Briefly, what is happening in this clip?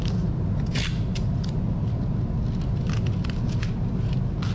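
Masking tape being pulled off its roll and torn, with masking paper rustling: several short, sharp rips scattered through, over a steady low machine rumble.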